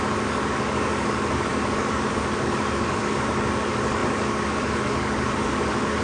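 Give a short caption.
Gardner 6LXB six-cylinder diesel engine of a 100 kVA generator set running steadily at an even speed.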